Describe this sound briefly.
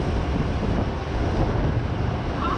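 Heavy wind buffeting the microphone while travelling, over a steady low rumble of a moving vehicle.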